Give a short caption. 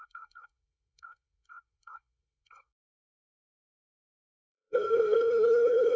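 A telephone call being dialled and ringing out. Eight short two-tone keypad (DTMF) beeps come first.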